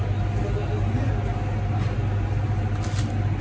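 Steady low machine hum of kitchen equipment, even and unbroken, with faint voices in the background.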